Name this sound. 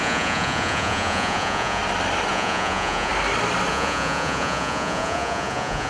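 fire engine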